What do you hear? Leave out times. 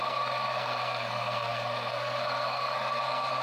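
Small belt-driven precision bench lathe switched on and running steadily: an electric motor hum under a steady whine, while it turns down the flange of a model railway wheel.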